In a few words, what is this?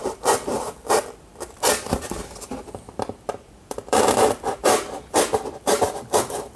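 hobby knife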